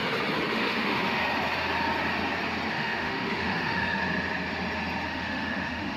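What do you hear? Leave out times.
Mitsubishi motor grader's diesel engine running under load as its blade cuts and drags dirt along the road.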